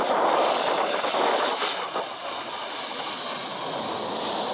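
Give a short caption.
Boeing 737 jet airliner on landing approach passing low overhead.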